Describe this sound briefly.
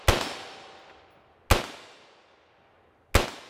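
Four single rifle shots from a BCM AR-15 firing 55-grain ammunition through a hammer comp muzzle brake, with no suppressor.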